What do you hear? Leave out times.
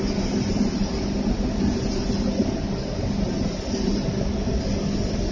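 Automatic spray-coating line running: a steady machine rumble and hum.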